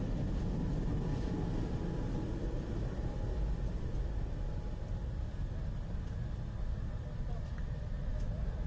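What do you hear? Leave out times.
Steady low rumble and hum inside a double-deck electric train carriage, the onboard ventilation and equipment running, with faint voices in the background.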